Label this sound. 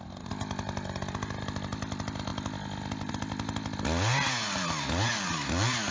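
chainsaw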